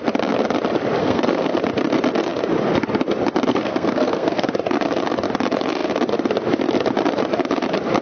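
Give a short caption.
A finale barrage of aerial fireworks, with bangs so close together that they run into one another in a loud, unbroken stream of explosions and crackling.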